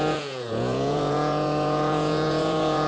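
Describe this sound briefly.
Maruyama 26cc, 34 mm bore two-stroke brush cutter engine run at high revs.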